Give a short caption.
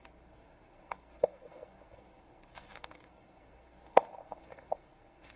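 Small plastic Shopkins figures being set down on the plastic shelves of a toy fridge: scattered light clicks and taps.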